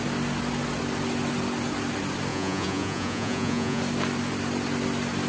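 Steady low hum with an even hiss in a small room, from some running appliance or fan, with a single faint click about four seconds in.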